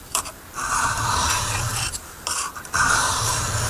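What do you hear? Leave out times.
High-carbon steel knife blade being stroked along an oiled honing stone to hone an already sharp edge.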